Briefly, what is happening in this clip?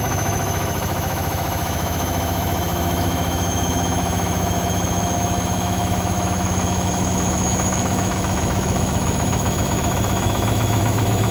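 Hotpoint Ultima WT741 washing machine in its final spin with towels, the drum speeding up: a whine rises slowly in pitch and the sound grows louder over a heavy low rumble. The load is unbalanced and the tub's shock absorbers have come off, so the drum shakes hard as it spins.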